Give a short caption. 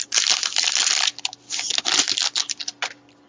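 Foil wrapper of a hockey trading-card pack being torn open and crinkled, in several bursts of crackling rustle with short pauses between.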